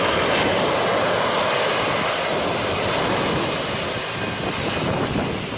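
Military fighter jet's engine noise, loud and steady, as the jet hovers down and sets down in a vertical landing. The noise eases a little over the last couple of seconds.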